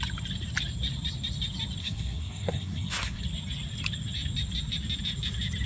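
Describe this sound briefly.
Shallow water trickling and splashing as hands scoop and pack wet mud around a bamboo fish trap, with scattered sharp splashes and slaps, over a steady low rumble.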